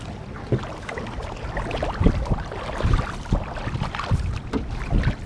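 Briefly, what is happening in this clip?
Wooden paddles of a multi-person war canoe stroking through calm water.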